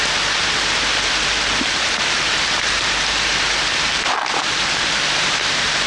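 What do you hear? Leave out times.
Steady hiss of rain.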